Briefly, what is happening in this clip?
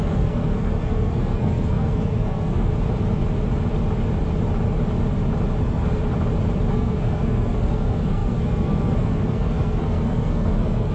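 Semi-truck running at a steady cruise: an even low engine drone with road and tyre noise and a faint steady whine, unchanging throughout.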